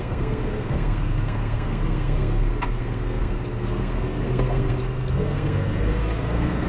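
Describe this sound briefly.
A 90-horsepower tractor's diesel engine running steadily, heard from inside the cab while the tractor turns at the headland with its front roller and rear implement raised.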